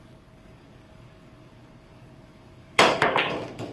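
Pool jump shot about three seconds in: a sharp crack of the cue on the cue ball, then a quick run of clacks as the ball lands and strikes the object ball.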